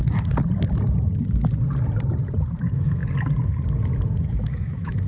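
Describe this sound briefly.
Muffled underwater rumble of sea water moving around a submerged camera, with bubbles and small knocks.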